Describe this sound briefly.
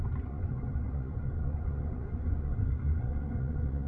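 Steady low rumble of outdoor background noise, even in level throughout.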